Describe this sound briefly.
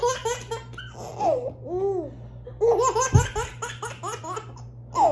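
Baby laughing in repeated bursts of high-pitched giggles, in about four runs with short pauses between, with two dull thumps among them.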